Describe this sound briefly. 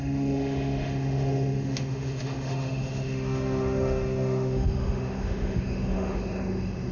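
Steady mechanical hum made of several held low tones.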